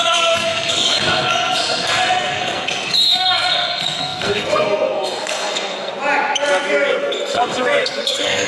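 Basketball game sounds: a ball bouncing on a hardwood gym floor, with players' voices calling out, echoing in a large hall.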